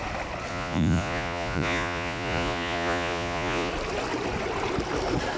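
Small, fast-flowing stream rushing steadily along its narrow channel, with a brief low thud about half a second in.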